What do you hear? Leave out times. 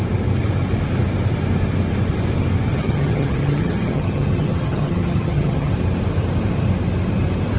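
Steady drone of a seaplane's propeller engine heard from inside the cabin, a low hum with a thin high whine over it, its tone shifting abruptly a few times.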